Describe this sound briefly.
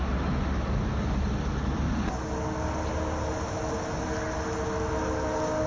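Outdoor rumble of distant traffic, heavy in the low end.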